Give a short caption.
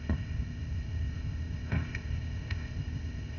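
Light clicks and taps of hands fitting a small part onto an opened charger's circuit board: a run of small ticks.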